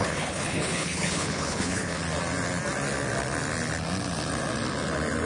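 Several motocross dirt bikes racing on the track, their engines running together as one steady, loud drone.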